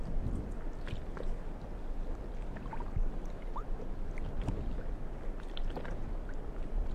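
Gentle lake water lapping with small splashes and scattered light clicks, as a hooked bream is drawn in across the surface.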